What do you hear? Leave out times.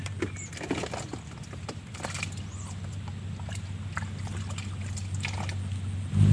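A few short bird chirps and small knocks over quiet open-air background.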